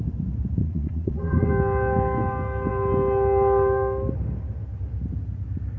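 Diesel freight locomotive's air horn sounding one long chord of several notes for about three seconds, starting about a second in, over wind rumbling on the microphone.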